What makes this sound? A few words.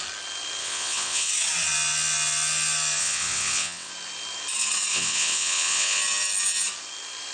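angle grinder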